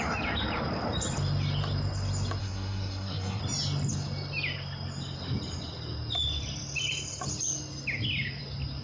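Birds chirping and calling over a steady high insect drone. A faint low hum comes in about a second in and fades a few seconds later, with a couple of faint clicks.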